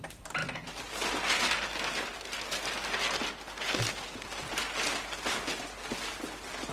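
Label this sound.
paper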